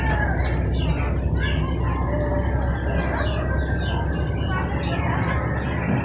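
Birds chirping in the background: many short, high chirps, several of them falling in pitch.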